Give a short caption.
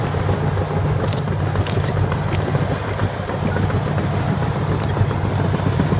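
Heavy diesel engines of a logging truck and a Cat bulldozer running steadily under load as the dozer pushes the truck.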